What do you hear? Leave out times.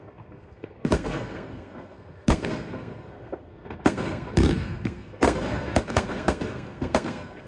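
Argento "Walküre" 131-shot compound firework cake (30, 25 and 20 mm calibres) firing shot after shot.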